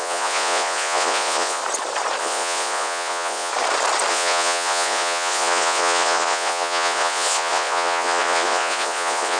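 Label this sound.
footsteps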